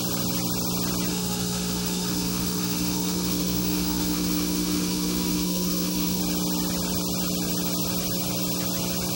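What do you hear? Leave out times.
Steady electrical mains hum with a layer of hiss from the transfer of silent 8 mm film. No sound of the wrestling match itself.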